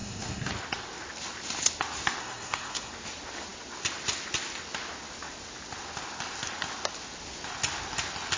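Footsteps crunching through dry leaf litter in the woods, with irregular sharp snaps and clicks in small clusters.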